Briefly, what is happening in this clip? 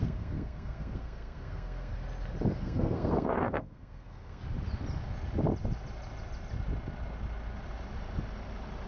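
A car driving with wind buffeting a camera mounted on its roof, along with road and traffic noise.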